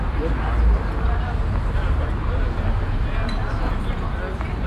Rüttenscheid, Essen, Deutschland - essen, rüttenscheider str, street and
Auf der Rüttenscheider Straße an einem milden Frühjahrstag. Der Klang des Strassenverkehrs und das Ambiente der Menschen in einem offenen Strassencafe.
At the Rüttenscher Street on a mild spring morning. The traffic sound and the sound of people in an open street cafe.
Projekt - Stadtklang//: Hörorte - topographic field recordings and social ambiences